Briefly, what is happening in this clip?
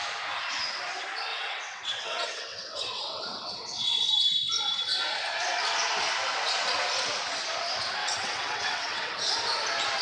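Basketball game sounds in a large gym: a ball bouncing on the hardwood court amid the voices of players and spectators, echoing in the hall. A few brief shrill high tones cut through.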